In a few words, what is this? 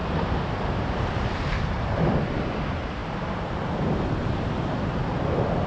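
ocean surf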